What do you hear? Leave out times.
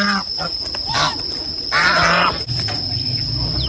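Farmyard poultry calling: many short falling peeps from young birds.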